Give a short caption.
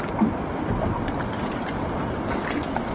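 Steady wash of water and wind around a small drifting boat.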